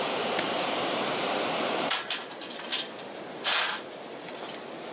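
A steady rushing noise drops away about two seconds in. It is followed by a few metal clicks and a short scrape as a stainless-steel folding charcoal grill is unfolded and set up on gravel.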